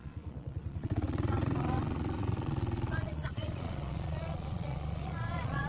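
Motorcycle engine of a Philippine tricycle (a motorcycle with a sidecar) running on the move, a low pulsing drone that grows louder about a second in.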